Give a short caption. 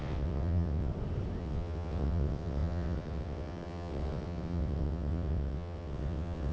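Wind buffeting the microphone over a steady wash of breaking surf, with a heavy low rumble throughout.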